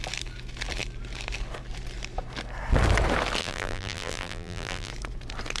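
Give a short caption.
Blocks of gym chalk crunching and crackling as gloved hands squeeze and crush them into powder.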